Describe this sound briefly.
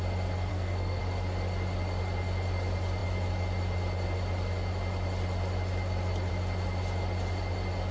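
MBTA commuter rail diesel locomotive idling with a steady low drone.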